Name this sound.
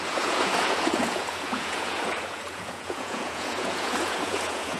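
sea waves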